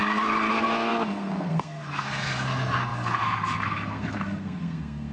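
Mitsubishi Lancer saloon's engine revving hard, then easing off, with a sharp knock about one and a half seconds in. Its tyres then squeal and skid as the car slides sideways on concrete, the engine running on at lower revs.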